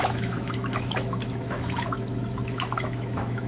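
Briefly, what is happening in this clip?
Water sloshing and splashing irregularly in a plastic basin as hands rub and rinse a freshly gutted tilapia, over a steady low hum.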